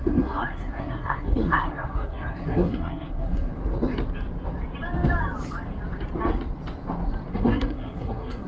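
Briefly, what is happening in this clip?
Cabin running noise of a KiHa 54 diesel railcar under way: a steady low rumble from the engine and wheels on the rails, with a voice speaking over it.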